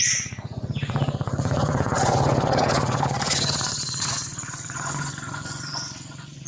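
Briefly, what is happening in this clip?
Small birds chirping over and over in short calls that sweep down in pitch, with scattered clicks.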